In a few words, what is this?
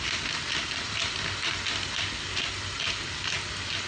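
pepper shaker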